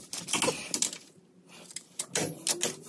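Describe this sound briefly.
Ratchet of a torque wrench clicking in short bursts of quick clicks as a Dana 44 differential bearing-cap bolt is tightened toward 80 ft-lb.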